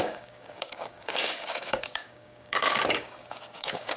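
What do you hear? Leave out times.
Wrapping and cardboard of a sealed hockey-card box being slit, torn and crinkled open.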